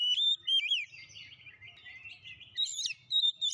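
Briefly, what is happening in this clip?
Oriental magpie-robin singing: loud, varied whistled phrases in quick bursts with short pauses between them, including a couple of sharp falling notes.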